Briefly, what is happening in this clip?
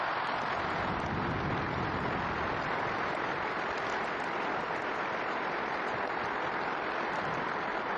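A large hall full of people applauding steadily and at length, starting abruptly, with the recording played at double speed.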